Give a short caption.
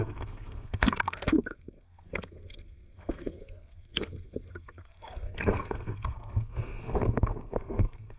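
Water splashing and sloshing against a small wooden outrigger boat as a fishing net is hauled in over the side, in irregular splashes and knocks over a steady low rumble.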